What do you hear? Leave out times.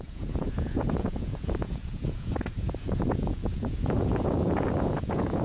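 Wind buffeting the camera's microphone in uneven gusts.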